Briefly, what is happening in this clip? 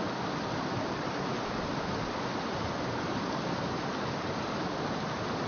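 Fast-flowing creek rushing over rocks and rapids: a steady, even wash of white water with no breaks.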